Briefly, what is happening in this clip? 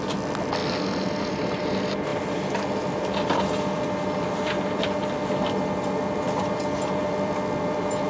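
Inside a TGV high-speed train carriage as it gathers speed: a steady running hum with several held tones, dotted with scattered sharp clicks and ticks.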